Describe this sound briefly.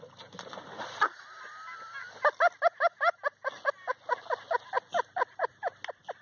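Water splashing and sloshing as several dogs swim and thrash in a pond.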